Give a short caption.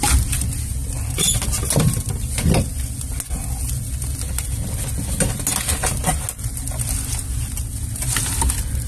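Wood fire of split kindling burning in a firebox.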